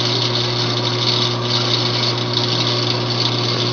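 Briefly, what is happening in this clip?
Saltwater aquarium pump running: a steady low electrical hum with the hiss of water being moved through the tank.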